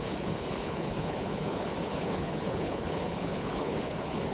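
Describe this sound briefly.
A mountain river rushing steadily over a low rocky cascade and churning in the pool below.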